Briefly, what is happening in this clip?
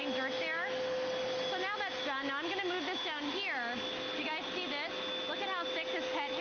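Bissell PowerGlide Lift-Off Pet upright vacuum running, a steady whine of its suction motor drawn through the hose while the pet hair eraser tool's brush roll sweeps dirt off stair carpet.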